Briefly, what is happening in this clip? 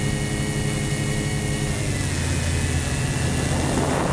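Multirotor drone's motors and propellers whining steadily.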